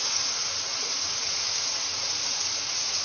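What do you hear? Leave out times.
Marinated chicken pieces sizzling in hot oil in a pan on a high flame as they are fried and turned.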